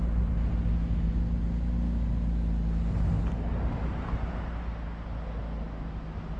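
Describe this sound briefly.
A car engine idling steadily over wind and sea surf.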